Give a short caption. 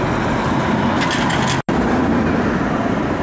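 Steady street traffic noise: a continuous hiss of vehicles and running engines.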